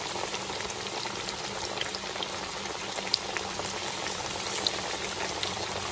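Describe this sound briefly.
Cornmeal-and-mustard-battered fish frying in hot oil in a skillet: a steady sizzle and crackle, with a few sharp pops from the oil.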